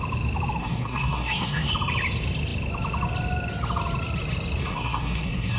中路坑, 桃米里 - Sound of insects and birds
In the woods, Sound of insects, Bird sounds
Zoom H2n MS+XY